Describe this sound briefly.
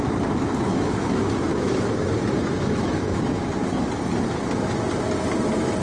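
Southeastern Class 465 Networker electric train running past at close range.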